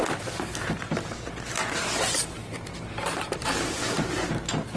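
Packaging rustling and crackling, with scattered clicks and knocks, as a tablet is handled and taken out of its box.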